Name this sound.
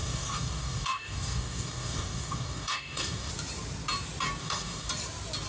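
spatula on tawa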